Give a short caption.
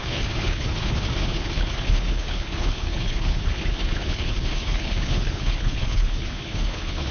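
Heavy rain on a car's roof and windshield, heard from inside the cabin, over a steady low rumble of tyres on a wet road.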